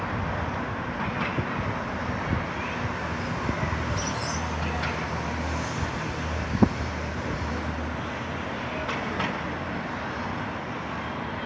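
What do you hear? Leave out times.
Cycling-race team cars, spare bikes on their roof racks, passing along the road one after another.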